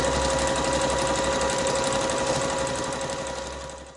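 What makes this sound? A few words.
sewing machine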